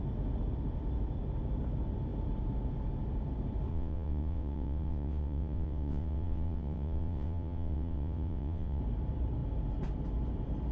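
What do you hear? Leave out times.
Cabin noise inside an Airbus A321-211 airliner in flight: a steady deep rush of airflow and engine noise.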